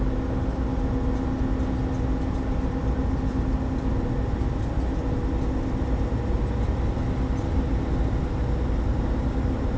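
Semi truck running down the road, heard from inside the cab: a steady low engine and road rumble with a constant hum.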